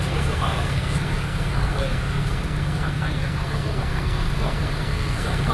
Zhuzhong Rd., Zhudong Township - In the corner
In the corner of the road, In front of the convenience store, Traffic sound
Zhudong Township, Hsinchu County, Taiwan